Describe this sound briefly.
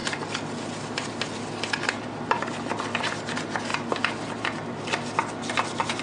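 A small brush scrubbing the foamy, cleaner-soaked plastic case of a vintage JR radio-control transmitter: quick, irregular back-and-forth strokes of bristles on wet plastic.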